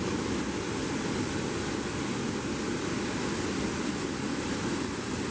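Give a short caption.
River water pouring over a concrete sluice weir and churning into white foam below: a loud, steady rush.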